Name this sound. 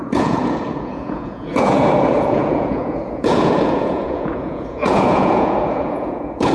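tennis ball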